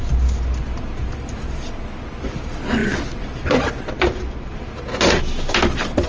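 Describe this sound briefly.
Hands handling trading-card packaging: a white cardboard box opened, its sealing sticker peeled, and cardboard and paper rustling as cards are pulled out. Scattered clicks and knocks of cases and cardboard on the table, with a couple of dull bumps.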